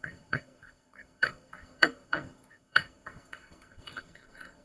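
Metal spoon stirring a thick mix of brown sugar and barbecue sauce in a bowl, clicking and scraping against the bowl about three times a second, fainter near the end.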